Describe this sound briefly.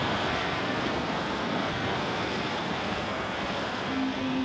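Steady rush of ocean surf.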